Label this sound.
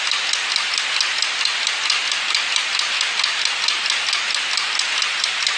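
kitchen timer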